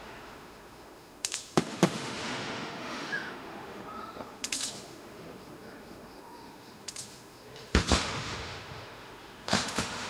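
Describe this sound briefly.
Fireworks display: aerial shells bursting one after another at irregular intervals, each a sharp bang that fades off, some coming in quick clusters of several bangs.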